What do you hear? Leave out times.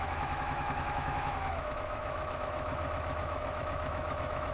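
Juki sewing machine stitching a seam through interfacing-backed fabric panels.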